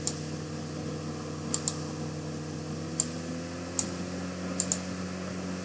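Computer mouse button clicks, several in quick pairs like double-clicks, over a faint steady hum.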